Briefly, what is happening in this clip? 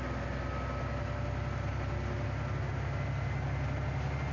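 Stagecoach Gold bus engine and drivetrain heard from inside the passenger cabin while under way: a heavy, steady low rumble with a whine that slowly rises in pitch as the bus picks up speed.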